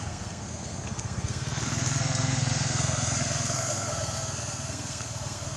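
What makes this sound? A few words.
vehicle engine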